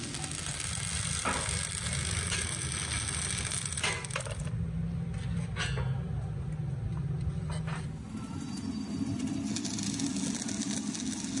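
Stick (arc) welding on steel plate: the arc crackles and sizzles steadily over a steady low hum, with a few sharp clicks. The crackle stops for about three seconds midway as the arc is broken, then starts again.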